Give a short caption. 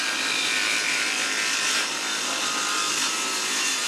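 Table saw ripping narrow strips from red oak flooring: the blade cuts through the wood in two long passes.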